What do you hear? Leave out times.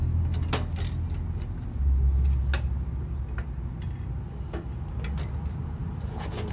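Irregular metal clicks and clanks of a seized Allis-Chalmers tiller mule drive being wiggled by hand on its shaft to work it loose.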